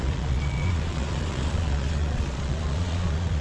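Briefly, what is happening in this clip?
Small motorbike and scooter engines running at low speed close by, with people talking in the background.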